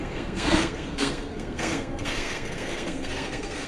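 Ride noise inside the passenger cabin of a moving 2003 Iveco city transit vehicle: a steady low rumble with repeated bursts of rattling clatter.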